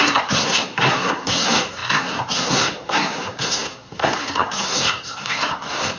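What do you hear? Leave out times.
Hand plane being pushed along a wooden board in quick, repeated strokes, the blade shaving the surface smooth on each pass.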